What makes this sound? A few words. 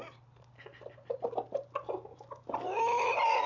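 rooster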